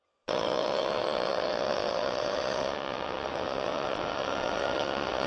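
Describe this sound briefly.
Two-wheeler engine running steadily while riding, under a broad rush of noise.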